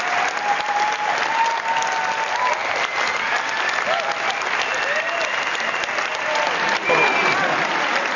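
A large audience applauding steadily, with scattered cheering voices over the clapping.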